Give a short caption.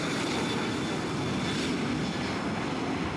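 Boeing 737-700 jetliner's engines running steadily on low approach, a loud even jet noise.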